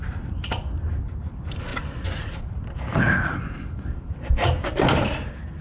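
Hands prying and twisting at a section of the bumper's plastic impact-absorber material to pop it off its mounting: scattered knocks, rubs and creaks, the loudest a pair of knocks about four and a half seconds in.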